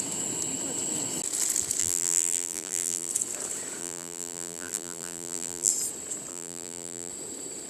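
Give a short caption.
Ramen boiling in a stainless-steel pan on a gas camp burner: a steady bubbling hiss with a few crackles.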